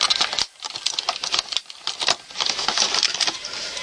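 Cardboard box packaging being handled and pulled apart, a run of irregular light taps, scrapes and rustles.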